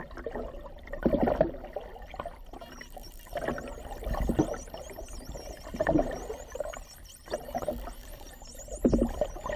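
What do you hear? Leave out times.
Underwater sound of water washing over a submerged GoPro housing in irregular surges, with faint high gliding whistles from the surrounding bottlenose dolphins.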